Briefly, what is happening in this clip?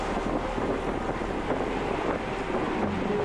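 Wind rushing over the camera microphone while cycling in a race, a steady noise with no speech.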